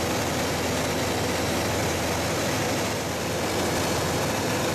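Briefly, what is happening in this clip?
Light propeller aircraft in flight, heard from inside the cockpit: the steady drone of its engine and propeller over a constant rush of air.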